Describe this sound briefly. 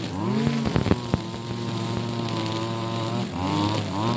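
Husqvarna 542RBS 42cc two-stroke backpack brush cutter running under load, its engine pitch rising and falling over and over as the cutting head is swung through thick, tall cogon grass.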